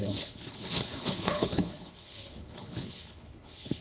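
Plastic bubble wrap rustling and crinkling as a fuel tank is handled and unwrapped from its packing, with a sharp click near the end.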